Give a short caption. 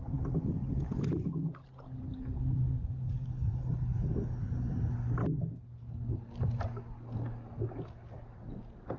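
Water lapping and slapping against a kayak hull, with frequent short knocks and clicks, over a steady low hum.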